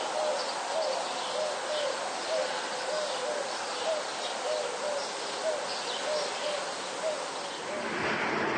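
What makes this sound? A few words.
bird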